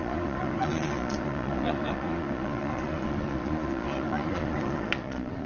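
Steady rush of air and low hum from a Bernoulli blower exhibit's air jets, with the hum dropping lower just before the end. A brief high rattle comes a little over half a second in.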